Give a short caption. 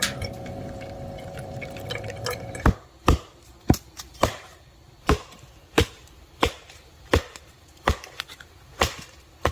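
Bushcraft knife being batoned into a small log with a wooden stick to split it.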